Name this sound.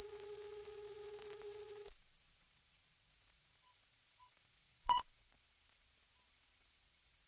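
film soundtrack tone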